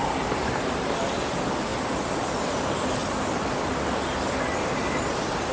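Steady outdoor background hiss with no distinct sound standing out.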